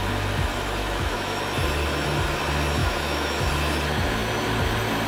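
Jobsite table saw running steadily as it rips a PVC deck board lengthwise.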